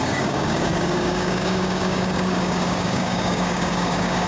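Volvo semi-truck tractor's diesel engine running at low speed as the truck drives slowly across the lot, a steady low hum.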